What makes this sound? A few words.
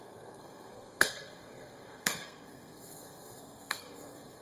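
tool strikes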